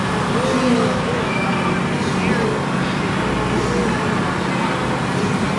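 Cars idling and creeping forward in a slow line, with a steady low engine hum, and people talking in the background.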